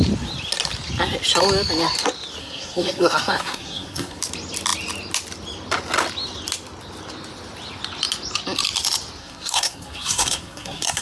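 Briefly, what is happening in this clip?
Crunching and chewing of a crispy grilled rice cracker close to the microphone, with sharp cracks as pieces are bitten and snapped off, scattered irregularly.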